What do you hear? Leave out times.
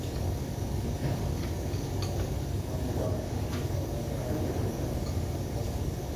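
A steady low rumble of room noise with scattered light clinks of spoons against bowls and dishes as people eat.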